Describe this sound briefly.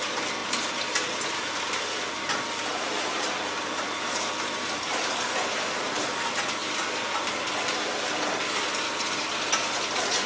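Two slow juicers, an all-stainless-steel Angel twin-gear juicer and an Omega VRT 350 vertical auger juicer, running together while apple pieces are fed in: a steady motor and gear hum with crunching, and a few sharp cracks as the apples are crushed.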